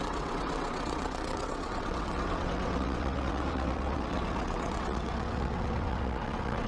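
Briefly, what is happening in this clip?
Farm tractor's engine running steadily as the tractor pushes soil with a front dozer blade.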